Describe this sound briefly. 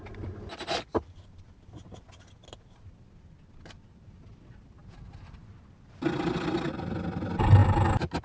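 Small metal hand-work sounds: scraping and rubbing of metal parts and filler, sanding strokes, and clicks.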